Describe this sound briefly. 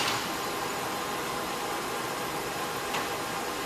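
1956 Warner & Swasey 3A saddle-type turret lathe running under power: its geared head and spindle turning with a steady mechanical whine of several tones.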